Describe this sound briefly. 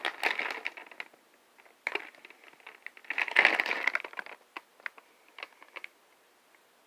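Plastic film cookie package crinkling as it is handled and turned over.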